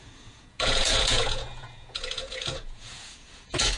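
Sewing machine stitching in short runs: a burst of about a second, then a shorter, quieter run, then one sharp click near the end.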